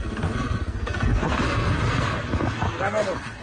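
Quad bike (ATV) engine running at low revs as the ride starts slowly over gravel, with one loud thump about a second in.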